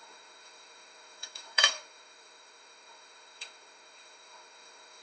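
Tableware clinking: a few light clicks, then one loud, ringing clink of glass or a plate a little under two seconds in, and another light click about halfway through.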